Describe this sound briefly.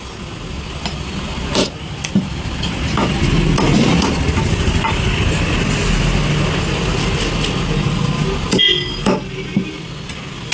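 A butcher's cleaver chopping goat bone and meat: single sharp chops at uneven gaps.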